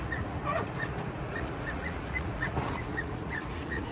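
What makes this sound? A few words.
quail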